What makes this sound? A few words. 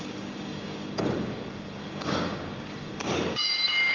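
hammer on anvil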